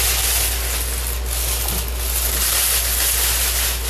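Plastic grocery bags rustling in irregular bursts as they are handled and unpacked, over a steady low hum.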